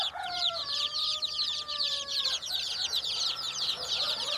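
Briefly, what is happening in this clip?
A brood of chicks peeping continuously in a high, busy chorus.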